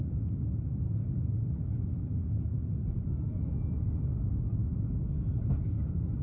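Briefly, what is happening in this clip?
Steady low rumble of engine and airflow noise inside the cabin of an Airbus A330-900neo on its descent toward landing.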